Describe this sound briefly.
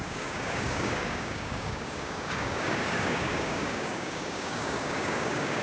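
Small sea waves breaking and washing up a sandy beach.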